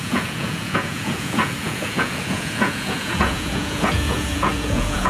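Steam locomotive working a train, its exhaust chuffing steadily at about three beats every two seconds over a hiss of steam. A low rumble and steady tones come in about three and a half seconds in.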